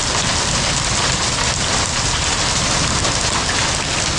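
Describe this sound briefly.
Heavy rain pouring down steadily in a downpour.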